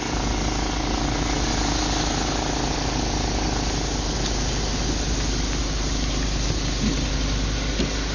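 Steady low rumble with a faint steady hum, unchanging throughout.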